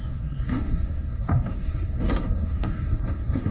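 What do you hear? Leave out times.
Steady high-pitched insect chorus.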